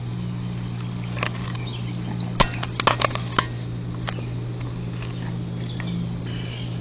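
Steady low hum with a cluster of four sharp clicks about two and a half seconds in, the first the loudest.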